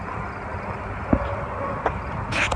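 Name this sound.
outdoor ambience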